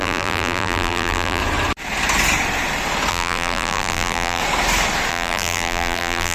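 Swaraj 855 tractor's three-cylinder diesel engine running with a steady low drone. The sound breaks off sharply about one and a half seconds in and goes on as a steady engine drone with a few short hisses.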